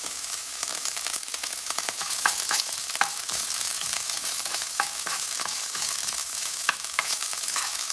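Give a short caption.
Chopped spring onions sizzling in a little olive oil in a nonstick frying pan, a steady fry hiss.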